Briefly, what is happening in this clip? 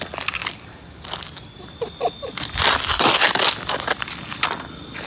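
A chorus of night insects chirping in a regular pulse.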